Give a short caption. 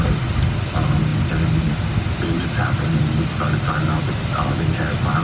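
Steady low rumble of a car's engine and cabin while it sits and creeps forward in slow traffic. Muffled speech from the car radio plays faintly over it.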